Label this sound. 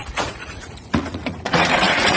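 snow crunching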